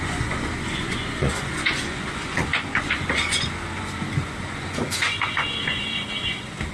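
Scattered sharp clinks and taps of bakers' rolling pins and a metal scraper knocking on the work surface as flatbread dough is rolled and shaped by hand, over a steady low hum. The taps come in two clusters, through the middle and again about five seconds in.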